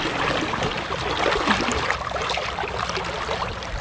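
Steady rush of flowing river water, with many small crackles and splashes in it.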